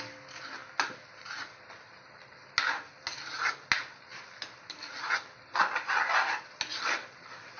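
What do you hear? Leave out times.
Coconut milk with shrimp paste and chilies boiling hard in a metal wok: a steady hiss of bubbling.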